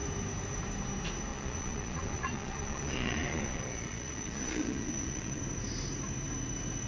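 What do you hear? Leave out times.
Hot melt film lamination machine running, its rollers turning steadily: a continuous low mechanical rumble with a steady high whine over it.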